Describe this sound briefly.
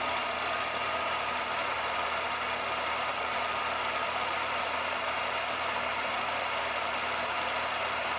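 16mm film projector running: a steady mechanical whir with hiss and a few constant tones, unchanged across the picture's cuts. This is the projector's own noise on the transfer of a silent film, not sound from the scenes shown.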